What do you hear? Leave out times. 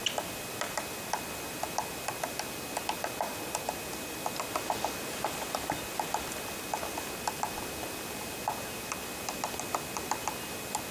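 Black-backed woodpecker pecking and chipping at tree bark while foraging.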